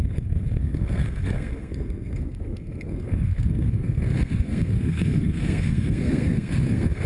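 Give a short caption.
Mountain bike descending a rough dirt trail at speed, heard through a helmet camera: a dense, steady rumble of wind on the microphone, tyres on dirt and the bike rattling, with a few sharp clicks.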